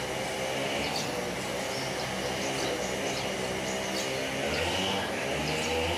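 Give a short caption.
A steady engine drone.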